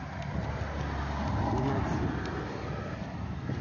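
A car passing by: its tyre and engine noise swells to a peak about halfway through and then fades.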